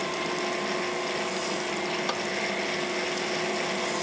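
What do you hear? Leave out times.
Cam grinder running with its wheel grinding a solid roller camshaft's lobe under flowing coolant: a steady machine hum over an even wash of coolant and grinding noise.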